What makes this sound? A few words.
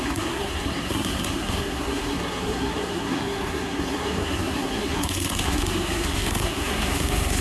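backhoe loader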